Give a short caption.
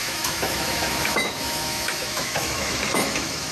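1964 Bobst SP1260E Super Autoplaten flatbed die cutter running and feeding cardboard sheets: a steady mechanical hiss and whir.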